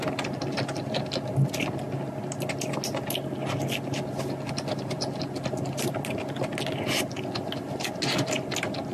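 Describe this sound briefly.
Metal chopsticks clicking and scraping against plastic takeout food trays as food is dished out: a scatter of small, quiet clicks.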